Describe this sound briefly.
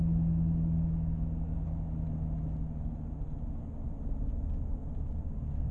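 Cabin sound of a 2011 Ford F-250 with the 6.7 L Powerstroke V8 turbodiesel cruising at about 50 mph.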